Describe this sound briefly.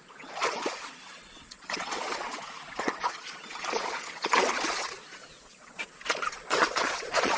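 Water splashing and sloshing in weedy shallows as a hooked traíra (trahira) thrashes and is landed by hand at the bank.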